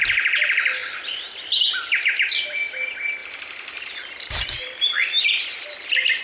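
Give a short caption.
Birds chirping and tweeting throughout.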